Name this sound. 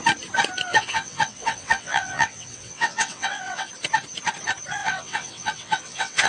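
animal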